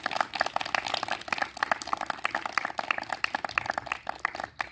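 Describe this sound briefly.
A group of people clapping.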